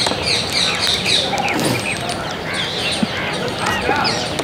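Small birds chirping in quick, high, overlapping calls, with a few sharp clicks scattered among them.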